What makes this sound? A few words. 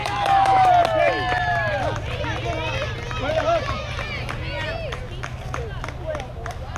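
crowd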